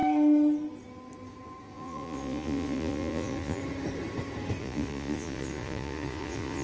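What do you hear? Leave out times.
A 12-coach conventional electric multiple unit (EMU) local train passing at speed.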